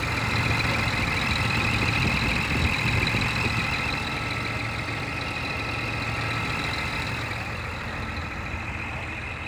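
Scania R380 truck's diesel engine idling steadily, with a constant low hum and a thin steady whine above it; the sound cuts off suddenly at the very end.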